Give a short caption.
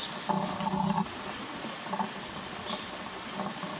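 Forest insects, cricket-like, keep up a steady, unbroken high-pitched trill.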